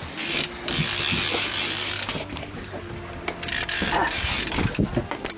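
Fishing reel ratcheting in short runs of clicks, over the steady low hum of an idling boat motor and surges of wind and water noise.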